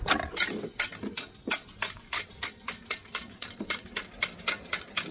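Rapid sharp clicks and taps, about four a second, from chumming for sheepshead: something being worked over and over by hand to stir up the fish.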